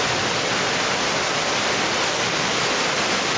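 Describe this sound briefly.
Steady rushing noise of a shipboard fish-processing line, conveyors and machinery running with water flowing, with a faint steady high whine over it.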